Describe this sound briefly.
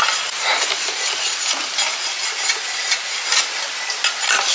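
Food sizzling in a hot pan as it is stirred, with a utensil knocking and scraping against the pan.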